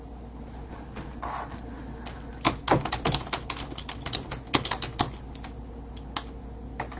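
Typing on a computer keyboard: a quick run of key clicks begins about two and a half seconds in and thins out to a few last taps near the end.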